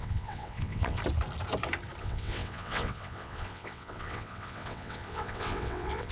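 A gill net being hauled by hand into a wooden outrigger boat: scattered sharp knocks and clicks of the net and its weights against the hull, over a steady low rumble of wind and water.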